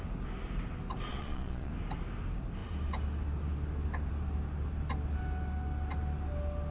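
Sharp ticks like a clock, evenly spaced about once a second, over a deep steady drone that swells about two and a half seconds in. A few faint held tones join in near the end.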